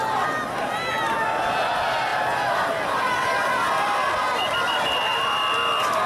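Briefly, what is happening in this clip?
Football crowd in the stands shouting and talking over one another.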